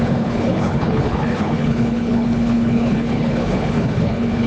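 Soekarno–Hatta Airport Rail Link electric train running at speed, heard from inside the carriage: a steady rumble of wheels on track under a steady low hum that drops out briefly twice.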